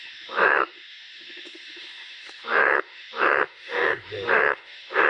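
Indian bullfrog croaking: six short calls, one about half a second in and five in quicker succession from about two and a half seconds in, over a steady high hiss.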